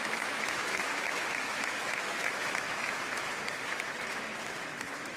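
Audience applauding, a dense crowd of clapping hands that begins to fade over the last couple of seconds.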